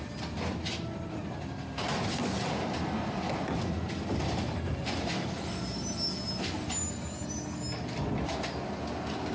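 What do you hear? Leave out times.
2016 Peterbilt 320 automated side-loader garbage truck running, with repeated loud bangs as its arm lifts and dumps green waste carts and the lids slam open.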